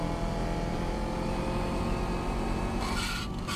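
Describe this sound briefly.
Wind rushing over the microphone with engine noise underneath, from a camera riding at highway speed.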